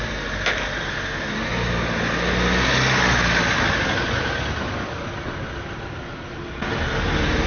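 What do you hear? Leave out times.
A road vehicle passing by.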